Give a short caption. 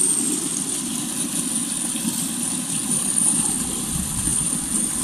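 A small shallow stream running over stones, a steady low rushing.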